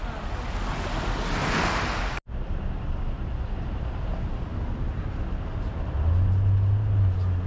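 Surf washing in on the beach, swelling to a peak, then a sudden break. Outdoor traffic rumble follows, and a vehicle engine's low steady drone comes in near the end.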